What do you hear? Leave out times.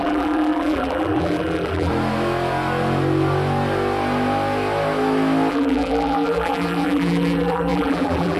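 Carbureted GM 4.8-litre LS V8 with an Edelbrock single-plane intake and VR-S carburetor, run wide open in an engine-dyno power pull.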